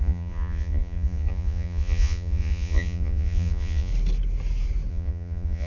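The 2.8-litre four-cylinder turbodiesel of a Mitsubishi Pajero pulling through deep snow, heard from inside the cab as a steady low drone, with a few brief rushing noises over it.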